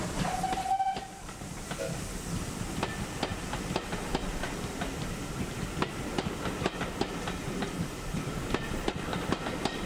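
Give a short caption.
Steam train of vintage coaches passing close by.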